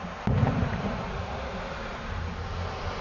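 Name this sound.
fireworks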